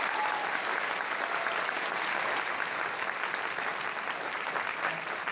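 Large audience applauding, a dense spatter of many hands clapping that dies away near the end.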